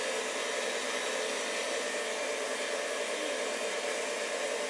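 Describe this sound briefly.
Electric stand mixer running steadily with the flat beater turning.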